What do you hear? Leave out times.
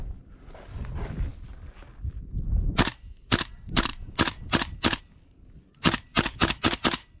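An airsoft rifle firing in strings of sharp, snapping shots.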